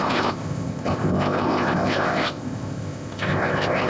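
LEGO 60337 Express Passenger Train running on plastic track under its Powered Up motor, a whirring rattle of motor and wheels that comes in stretches of about a second and a half, dropping away briefly between them.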